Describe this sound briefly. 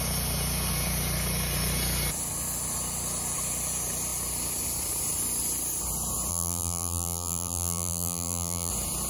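Wood-Mizer LT15 portable band sawmill running steadily, its band blade sawing a Douglas fir log. The drone shifts abruptly in tone a few times.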